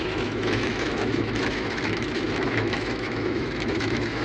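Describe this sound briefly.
Heavy rain falling steadily on a car's roof and windscreen, heard from inside the moving car with the car running underneath.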